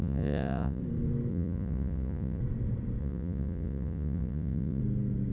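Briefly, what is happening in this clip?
Inline-four motorcycle engine heard on board with wind rush.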